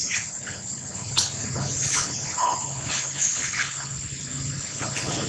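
Steady high-pitched insect drone, like crickets or cicadas, with scattered faint clicks and a short faint squeak about two and a half seconds in.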